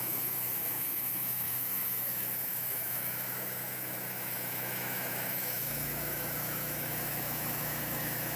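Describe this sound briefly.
Portable bandsaw sawmill running, its engine and band blade sawing through a cedar cant.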